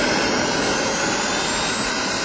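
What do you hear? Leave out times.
Model jet turbine engine of a radio-controlled aircraft running loud.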